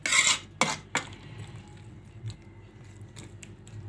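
Metal spoon scraping and knocking against a steel pot while stirring chunky mango pickle: one loud scrape, then two sharp knocks about a second in, then a few faint clinks.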